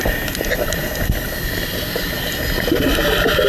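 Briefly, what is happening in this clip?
Muffled underwater sound picked up by a camera in a waterproof housing: water sloshing and gurgling against the case.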